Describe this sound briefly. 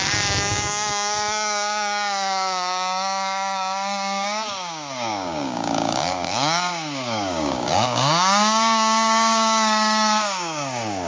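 Two-stroke chainsaw cutting through felled sengon logs, held at high revs through the cuts, with the revs dropping and swinging back up several times between cuts.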